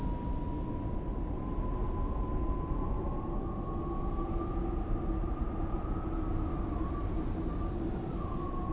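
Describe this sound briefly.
A steady low rumbling drone under a thin, whistling tone that slowly drifts up and down in pitch.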